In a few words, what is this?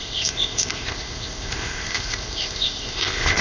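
kettle pouring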